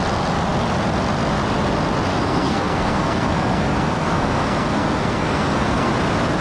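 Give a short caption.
Car engine and heavy wind rush at highway speed, heard from a camera mounted outside the car.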